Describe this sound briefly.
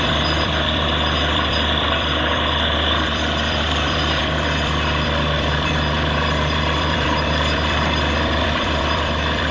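Truck-mounted borewell drilling rig running steadily, its engine giving a deep hum under a loud, continuous rush of water gushing up out of the newly struck borehole.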